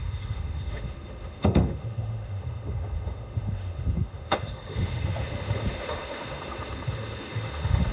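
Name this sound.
car bonnet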